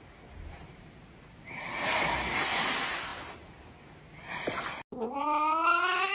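A loud rushing hiss lasting about two seconds, then a cat meowing in one long drawn-out call that rises and then falls in pitch, a complaint as its claws are being clipped.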